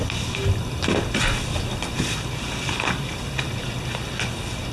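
Small cardboard eyeshadow boxes being handled and swapped: a scattering of faint taps and clicks, about eight spread over a few seconds, over a low steady hum.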